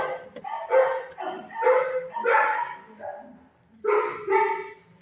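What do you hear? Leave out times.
Dogs in a shelter kennel barking over and over, in loud bursts with only brief pauses throughout.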